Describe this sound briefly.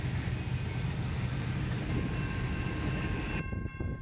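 CN diesel freight locomotive's air horn sounding three blasts as the train approaches and passes, the last the longest and loudest, over the steady rumble of the locomotive and rolling freight cars.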